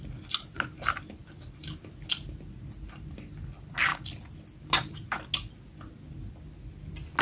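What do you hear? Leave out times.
A person chewing food, with scattered irregular clicks and scrapes of a plastic fork and knife against a plastic takeout tray. A faint low hum runs underneath.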